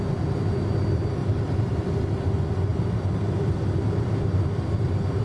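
Steady cockpit background noise of an Airbus A320 full flight simulator on approach: the simulated engines and airflow together with the simulator's own fans make a constant low hum that does not change in level.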